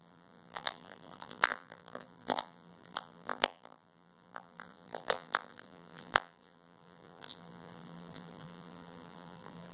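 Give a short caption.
Hands handling a Sony FDR-X3000 action camera as its battery is fitted and it is switched on: a scattered series of sharp plastic clicks and small knocks.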